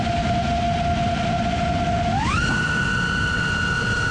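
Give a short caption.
5-inch FPV quad's four brushless motors (Brother Hobby R6 2207 1800kv on 6S) whining steadily.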